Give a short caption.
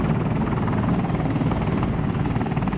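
Twin-turbine CH-53 heavy-lift helicopter hovering low and rising with an underslung sandbag load. Its rotor beats steadily at an even, loud level throughout.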